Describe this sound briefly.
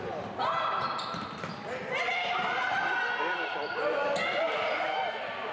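Basketball bouncing on a hardwood gym floor during play.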